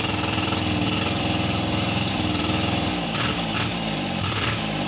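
Yanmar three-cylinder 13 hp marine diesel engine running loudly, its speed shifting up and down about three seconds in as the throttle is worked.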